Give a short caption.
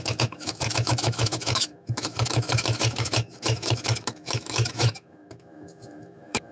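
Kitchen knife chopping carrots on a cutting board: three quick, even runs of knife strokes with pauses between them.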